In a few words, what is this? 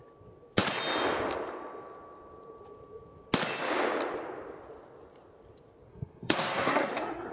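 steel target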